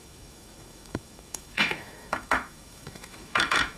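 Several light taps and knocks of a plastic jar of white embossing powder being shaken and tipped over inked cardstock above a plastic tray, starting about a second in, with the loudest ones near the middle and the end.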